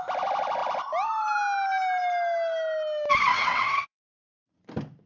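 Police car siren sweeping up and down, with a rapid warble near the start and then a long falling tone, ending in a short harsh horn blast about three seconds in that cuts off suddenly. Two short thuds follow near the end.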